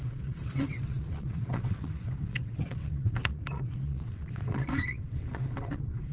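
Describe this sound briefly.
A fork clicking and scraping against a plastic salad container, with chewing, as a series of short irregular clicks. Under it a steady low wind rumble on the microphone.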